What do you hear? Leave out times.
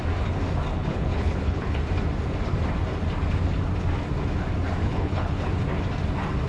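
Long escalator running while being ridden: a steady low mechanical hum with a fine, even rattle of the moving steps.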